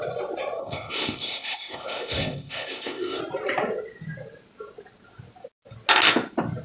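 Charcoal pencil scratching and rubbing on sketchbook paper in quick, faint, repeated strokes for about four seconds, then a pause. Near the end comes one brief, louder noise.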